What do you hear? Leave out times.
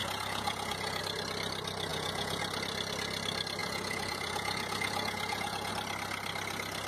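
Ford 8N farm tractor's four-cylinder flathead gasoline engine running steadily as the tractor drives along at low speed.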